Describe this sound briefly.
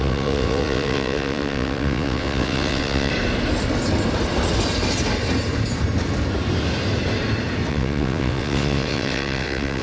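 Cars of a BNSF intermodal freight train rolling past: a steady rumble of steel wheels on rail with clickety-clack over the rail joints, and a high, wavering squeal from the wheel flanges that comes and goes.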